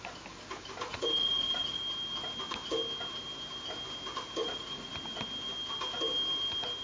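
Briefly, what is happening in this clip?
Winterhalder & Hofmeier double-fusee regulator wall clock striking the hour.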